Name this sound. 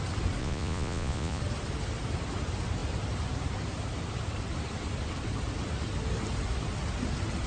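rain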